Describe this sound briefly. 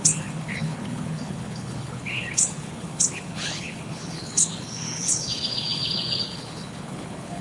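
Birdsong.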